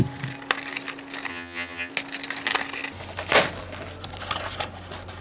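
Cardboard box being handled and opened: light taps, scrapes and rustles as the inner box slides out of its sleeve, with one sharper tap about three seconds in.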